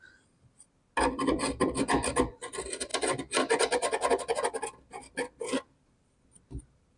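A hand file rasping in quick strokes, several a second, around the inside of a mower deck spindle housing's bearing recess, with a few slower strokes and a light knock near the end. The filing takes down an edge in the bore that stops the new spindle bearing from seating.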